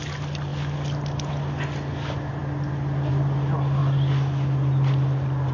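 A steady low mechanical hum with a fainter higher tone above it, and a few faint clicks and ticks over it.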